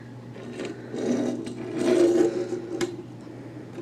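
A small die-cast toy fire truck pushed across a wooden tabletop, its wheels rolling and scraping on the wood in two short pushes, with a light tap about three seconds in.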